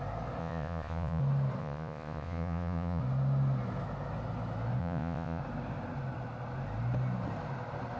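Jeep Cherokee XJ's engine running under light throttle as it crawls over rocks, the pitch rising and falling several times with each push on the throttle, loudest about one and a half and about three and a half seconds in.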